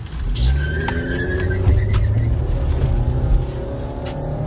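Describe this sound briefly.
Car engine and road noise heard from inside the cabin while driving.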